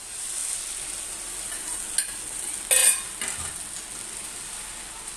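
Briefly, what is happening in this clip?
Chicken pieces sizzling in sauce in a frying pan on a gas stove while a metal spatula stirs and scrapes them, tapping against the pan.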